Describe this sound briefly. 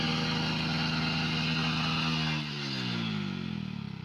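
Hero Splendor Plus motorcycle's single-cylinder four-stroke engine revving hard under load as the bike struggles through deep mud. The engine revs rise and fall repeatedly.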